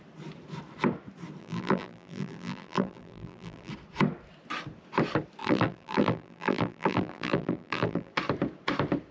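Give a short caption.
Chef's knife dicing a potato on a wooden cutting board.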